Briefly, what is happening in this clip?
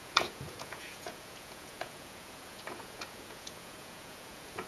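Irregular taps, clicks and short scrapes of a pruned kiwi-vine branch and a ragdoll cat's claws against a wooden floor as the cat bats and chews the stick.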